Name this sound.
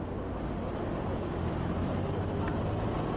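vehicle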